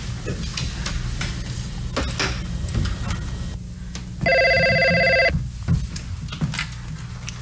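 Corded desk telephone ringing once, a single steady ring about a second long, partway through.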